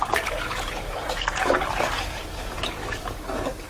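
Water trickling and dripping, with scattered small clicks and knocks.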